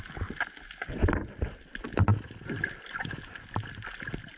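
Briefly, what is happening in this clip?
Water sloshing and gurgling, muffled as heard underwater through a camera housing, with irregular knocks.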